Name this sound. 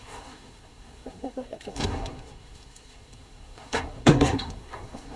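bird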